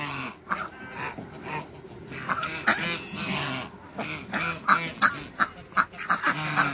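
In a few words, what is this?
duck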